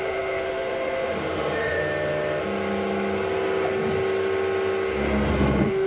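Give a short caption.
Grizzly G8689Z CNC mini mill cutting aluminium plate.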